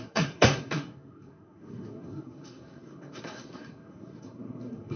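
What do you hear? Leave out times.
Kitchen clatter as plastic containers and kitchen items are handled.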